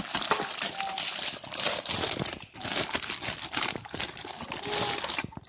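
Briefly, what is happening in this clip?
Plastic packaging bags crinkling and rustling continuously as they are handled and pulled out of a cardboard box.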